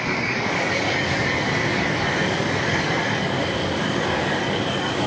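Jet engines of a Y-20 four-engine transport aircraft flying past overhead: a steady loud rush with a high whine that slowly falls in pitch.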